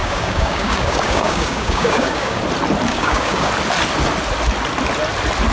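Small sea waves lapping gently over shallow rocks and sand, with wind rumbling on the microphone.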